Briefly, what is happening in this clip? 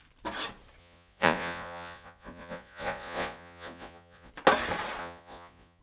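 Spatula scraping and knocking against the inside of a large metal pan as a chocolate-coated cereal and pretzel mix is scraped out and slides onto wax paper. Irregular scrapes and clanks.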